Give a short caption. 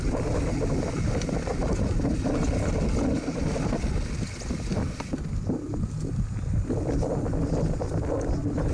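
Wind rumbling on an action-camera microphone as a mountain bike rides singletrack, with a constant clatter of short knocks and rattles from the bike going over the rough dirt trail.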